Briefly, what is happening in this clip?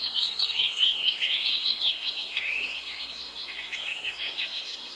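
Birds chirping and chattering, many rapid high calls overlapping, rising and falling in waves.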